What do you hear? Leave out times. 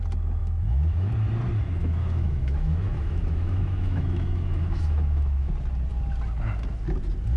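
Classic Lada Zhiguli's four-cylinder engine, heard from inside the cabin, pulling hard on a loose snowy track.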